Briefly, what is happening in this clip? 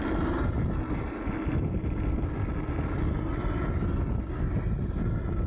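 Simulated V8 engine sound played by the ESS-One sound module's speaker on an Axial SCX10 RC crawler, running steadily.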